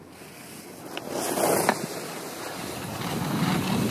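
Skis hissing and scraping over packed snow at speed, with wind rushing over the microphone. There is a sharp edge scrape about one and a half seconds in, and the rush grows louder toward the end.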